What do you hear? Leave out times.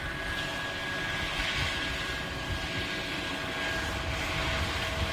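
Eurocopter AS365 N3 Dauphin helicopter running on the ground, its twin turboshaft engines whining with several steady tones over the low noise of the turning rotors.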